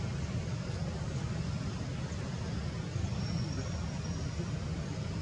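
Steady low outdoor rumble with an even hiss above it, and a faint thin high whistle for about a second midway.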